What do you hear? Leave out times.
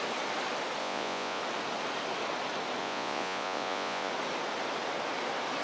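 Floodwater rushing over a weir and around a stone bridge pier, a loud, steady rush of water.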